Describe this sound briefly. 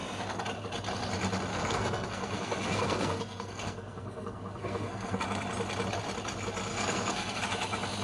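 Belt-driven wood lathe running with a steady hum while a long gouge cuts into a spinning wooden platter. The cut is a hissing, scraping noise that rises and falls as the tool is worked across the face, easing off briefly a couple of times.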